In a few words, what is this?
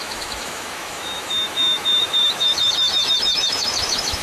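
junco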